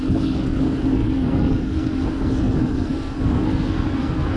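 Wind buffeting the microphone of a camera riding on a moving bicycle, with rumble from the tyres on the paved cycle lane under a steady low hum.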